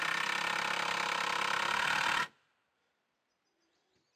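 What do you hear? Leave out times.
Power drill driving screws into wooden framing: a few short trigger bursts.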